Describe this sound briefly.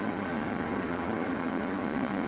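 Axelson lathe's drive running with a steady hum, the chuck standing still and no cut being made.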